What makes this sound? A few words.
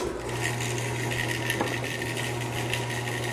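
bandsaw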